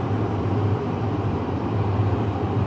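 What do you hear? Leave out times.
Steady low hum with an even hiss of background room noise.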